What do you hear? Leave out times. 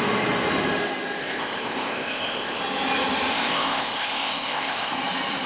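Freightliner Class 66 diesel locomotive hauling a container freight train past at speed.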